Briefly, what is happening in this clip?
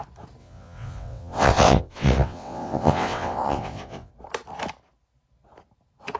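Rustling and scraping handling noise with several sharp clicks from a hand working right against the phone's microphone.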